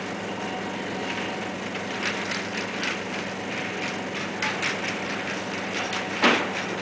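Supermarket background noise: a steady electrical hum under irregular rattling and clattering, with one louder sharp clack near the end.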